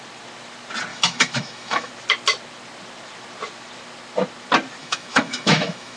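A string of short, sharp clicks and light knocks, about ten spread over several seconds, the sharpest about two seconds in: small objects being handled and knocked. A faint steady hum runs underneath.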